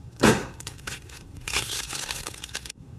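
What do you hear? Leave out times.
Painted eggshells crackling and crunching as a hand crushes them around squishy stress balls, in four bursts of brittle crunching.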